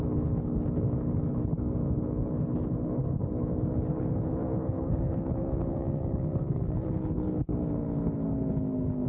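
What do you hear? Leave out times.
Aprilia RSV4 1100 Factory's V4 engine, breathing through a Racefit aftermarket exhaust, running under way at a steady cruise. Its note sinks and rises gently.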